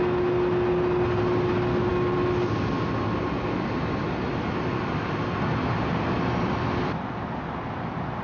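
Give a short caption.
Downtown street ambience of road traffic, a continuous wash of passing cars, which changes abruptly several times as the shots cut.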